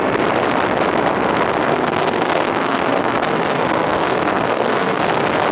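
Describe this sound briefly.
Fire pump-tanker truck driving through town, heard from outside the cab: steady rushing wind on the microphone over the truck's engine and road noise.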